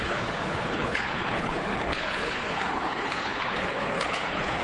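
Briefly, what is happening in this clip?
Ice hockey rink ambience during play: a steady hubbub of indistinct spectator voices with scattered sharp clacks of sticks and puck on the ice, echoing in the arena.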